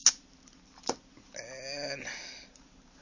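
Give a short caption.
Thin plastic wrapping crinkling and crackling in short spurts as it is pulled off a computer mouse.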